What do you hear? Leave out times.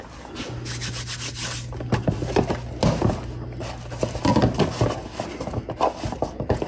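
A hand scooping and rubbing flour in a plastic tub: dry, irregular rustling and scraping.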